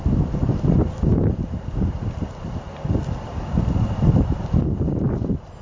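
Irregular low rumbling and bumping on the camera's microphone, with a faint steady high whine underneath.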